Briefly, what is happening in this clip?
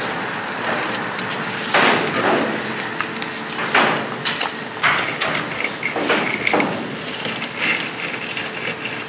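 Hands working moss onto the eaves of a wooden dollhouse: scattered rustles, light knocks and taps against the wood.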